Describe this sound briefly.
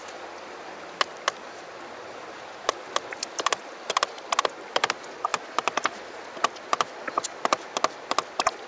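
Wooden-handled chisel being driven into a dry dead log by blows from a wooden branch used as a mallet.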